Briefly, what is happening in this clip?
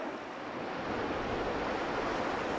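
Ocean surf: waves breaking and washing in.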